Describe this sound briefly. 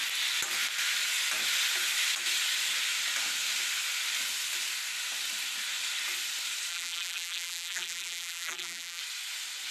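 Chopped tomatoes sizzling in hot oil with onions and chillies in a steel kadai, stirred with a metal spoon that scrapes and clicks against the pan now and then.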